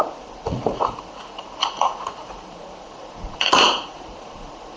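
A few scattered soft clicks and knocks, the loudest about three and a half seconds in.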